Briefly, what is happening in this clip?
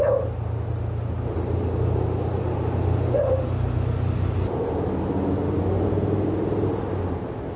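A dog barking.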